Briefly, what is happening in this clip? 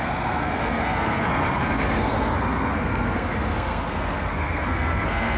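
City road traffic: vehicles passing one after another, each swelling and fading.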